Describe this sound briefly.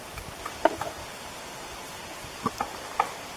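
Pileated woodpecker's bill tapping and prying at tree bark while it forages for insects: a dozen or so sharp, irregular taps.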